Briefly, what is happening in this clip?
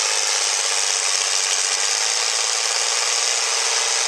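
John Deere 4430 farm tractor's turbocharged six-cylinder diesel pulling a weight-transfer sled under full load, its pitch slowly dropping as the sled's weight bears down.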